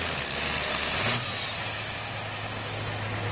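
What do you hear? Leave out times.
Turbocharged diesel engine of a John Deere super farm pulling tractor running flat out under load while pulling the sled.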